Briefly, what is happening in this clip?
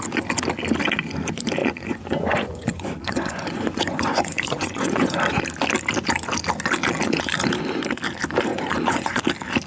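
Wet chewing and mouth sounds of a person eating saucy spicy stir-fried chicken (dakgalbi), with dense sticky, smacking clicks throughout.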